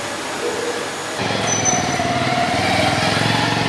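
A motor vehicle engine running with a low, even pulsing. It comes in suddenly about one and a half seconds in.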